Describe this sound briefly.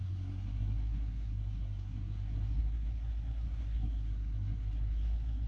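Off-road vehicle's engine running at low revs during slow rock crawling, a steady low rumble with a few faint clicks.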